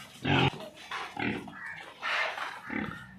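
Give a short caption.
Indian pigs grunting in a string of short calls.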